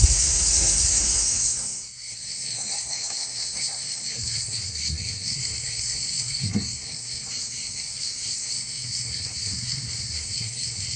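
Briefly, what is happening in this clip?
Insects chirping in a steady, high, finely pulsing drone.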